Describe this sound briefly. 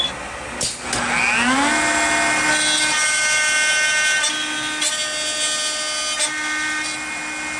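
CNC router: the dust collector runs as a steady rush.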